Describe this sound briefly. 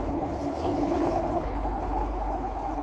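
Steady running noise inside an MRT train carriage: the rumble and hum of a metro train in motion.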